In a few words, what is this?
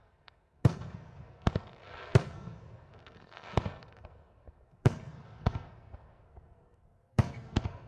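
fireworks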